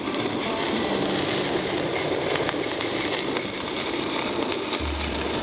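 Handheld gas torch flame hissing steadily as it sears and melts cheese on top of a stew.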